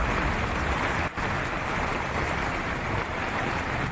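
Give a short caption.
Steady rush of muddy floodwater pouring across a road, the overflow of a waterfall swollen by heavy rain.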